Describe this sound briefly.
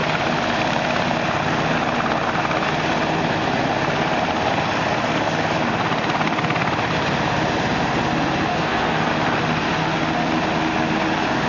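UH-60J rescue helicopter hovering close by, its rotor and twin turboshaft engines running steadily and loudly.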